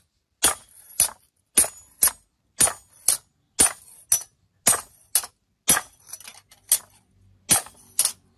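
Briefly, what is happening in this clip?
Steel hand hammer striking a knife blade laid on a steel block anvil.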